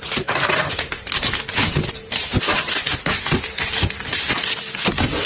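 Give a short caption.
Plastic-wrapped tissue and wet-wipe packs crinkling and rustling as they are handled and set down one after another in stacks on a shelf, a dense, unbroken run of rustles and soft taps.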